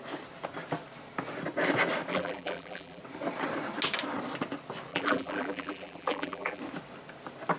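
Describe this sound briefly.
Hands working leather and small tools on a workbench: irregular rubbing and rustling with scattered sharp clicks and taps.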